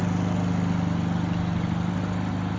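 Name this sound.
diesel engine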